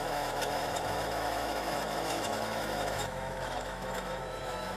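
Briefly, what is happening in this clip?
Maya drink machine's motor-driven mixer whipping milk and ice in a glass jug on its cold-drink program: a steady mechanical whirr.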